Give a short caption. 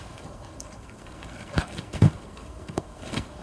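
Firewood crackling and snapping in a wood stove: irregular sharp cracks.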